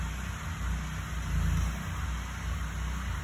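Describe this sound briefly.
Small engine of a house-washing pump rig running steadily.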